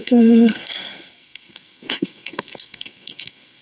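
A short hummed vocal sound at the start, then a scattering of soft, quiet computer keyboard and mouse clicks about two seconds in, as code is pasted into an editor and run.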